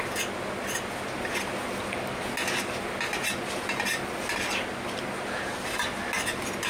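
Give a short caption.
Metal spoon scraping and clinking against a stainless steel thali plate, in irregular taps and scrapes, over a steady background hum.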